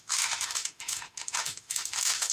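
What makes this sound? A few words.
plastic packaging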